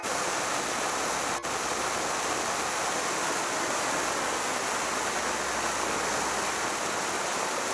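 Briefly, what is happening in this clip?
Jordans Fireworks 'Silver Rain' ground fountain firework burning, its jet of sparks giving a loud, steady rushing hiss.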